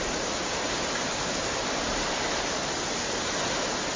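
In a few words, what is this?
wind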